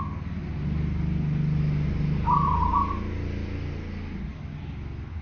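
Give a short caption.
Zebra dove (perkutut) cooing.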